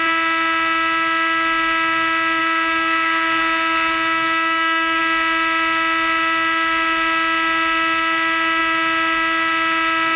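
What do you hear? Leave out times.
Motor and propeller of an RC FPV flying wing (Comet) heard from the onboard camera, running at a steady full throttle, a constant loud whine that never changes pitch. It is held at 100% because the added weight of the GoPro demands it.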